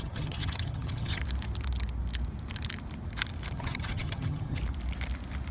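A small plastic-film M&M's candy bag being torn open and handled, crinkling in a quick run of sharp crackles, over a steady low rumble.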